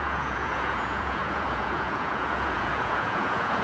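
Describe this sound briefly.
Steady hum of road traffic around an elevated metro station.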